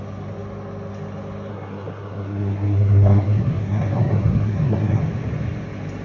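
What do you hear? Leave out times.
Privileg top-loading washing machine running.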